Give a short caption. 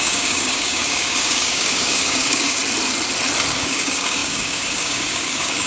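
MIRANO PS-150BIT 400-watt automatic water pump running steadily under load, with water gushing from two open taps and splashing down.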